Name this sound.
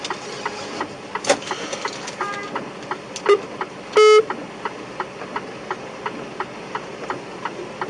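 vehicle horn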